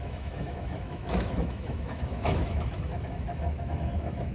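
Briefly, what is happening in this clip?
Sydney P-class tram 1497 running past on its rails: a deep rumble that swells as it goes by, with sharp clicks from the wheels.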